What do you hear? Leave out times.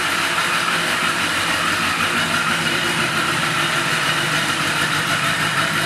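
1982 Yamaha Maxim 650's air-cooled inline-four engine idling steadily.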